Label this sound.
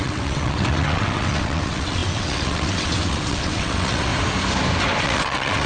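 demolition machinery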